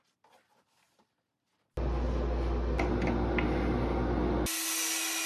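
Light knocks of wooden boards being handled. About one and a half seconds in, a loud power-tool motor starts running with a steady low hum. It cuts off abruptly, and after a brief hiss a cordless drill bores a pocket hole through a pocket-hole jig.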